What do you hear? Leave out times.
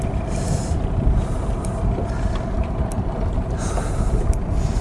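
Wind rumbling on the microphone over a steady low mechanical hum, with a few faint clicks.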